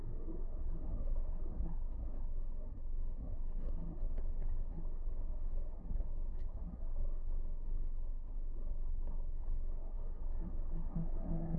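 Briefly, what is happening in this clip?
A car driving along with its engine and road noise.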